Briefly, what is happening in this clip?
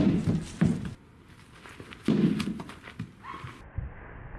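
A series of sharp knocks of thrown balls striking a propped-up tempered glass panel.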